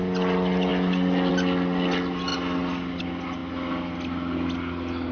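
An engine running steadily with an even, low hum that does not change pitch, with scattered sharp clicks over it.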